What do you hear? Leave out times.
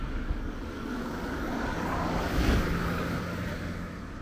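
Road traffic going by.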